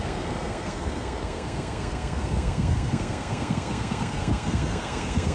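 Wind buffeting the microphone, with a low, uneven rumble, over the wash of small waves breaking on a sandy beach.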